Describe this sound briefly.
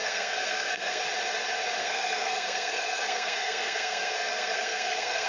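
Steady whirring drone of a fan or small motor.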